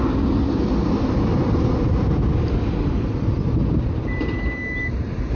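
Steady low rumble of vehicle engine noise, with one short high-pitched beep a little over three and a half seconds in.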